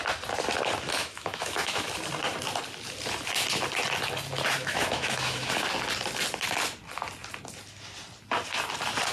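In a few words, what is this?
plastic packaging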